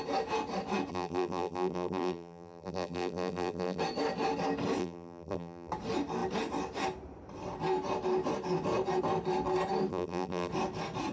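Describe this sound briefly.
Hand file rasping across the cut end of a steel pintle bar clamped in a post vise, rounding it over.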